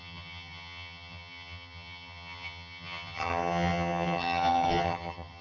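Car driving on a wet road in the rain with steady tyre and rain noise, then about three seconds in, a loud rush as a sheet of water spray hits the windshield. Near the end of the rush a short loud blaring tone sounds for about half a second.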